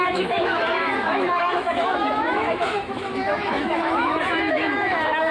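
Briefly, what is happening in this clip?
Several people talking at once: overlapping voices and chatter.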